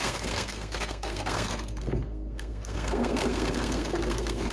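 Plastic snack bag of cheese puffcorn crinkling and rustling as it is pulled open, then, in the second half, the light corn puffs pouring out and rattling into a large bowl.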